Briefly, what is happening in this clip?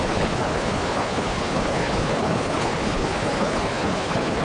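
Steady rushing of flowing stream water, an even hiss with no let-up.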